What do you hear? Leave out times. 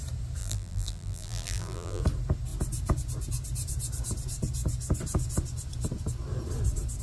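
Small applicator brush rubbing chrome nail powder into the half-cured gel top coat of a plastic nail tip.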